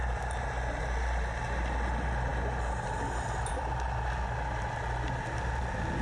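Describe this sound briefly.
Steady low rumble and hiss of underwater noise picked up by a camera during a scuba dive.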